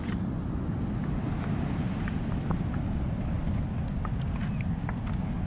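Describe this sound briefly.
Wind buffeting the microphone over the steady wash of ocean surf breaking on the shore.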